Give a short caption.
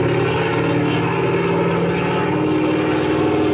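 Propeller-driven piston aircraft engine running steadily.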